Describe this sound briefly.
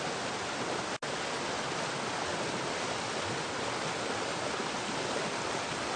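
Water falling fast underground: a steady, unbroken rush of pouring water.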